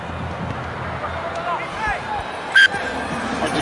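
Stadium crowd ambience: a low hubbub with faint distant shouts from the stands. One short, shrill high-pitched call cuts through near three seconds in and is the loudest sound.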